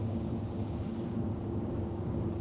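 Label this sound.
spray gun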